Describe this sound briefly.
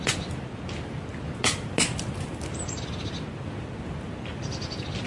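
Small wood campfire crackling, with a few sharp pops.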